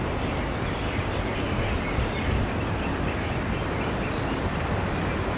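Steady outdoor background hiss, with one faint, short high bird note about three and a half seconds in.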